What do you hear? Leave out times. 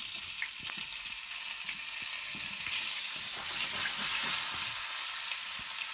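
Raw potato sticks frying in hot oil.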